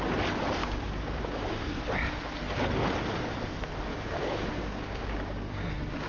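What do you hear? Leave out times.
Steady low machinery hum from the boat under a constant wash of sea water sloshing and splashing against the hull, with wind buffeting the microphone in gusts.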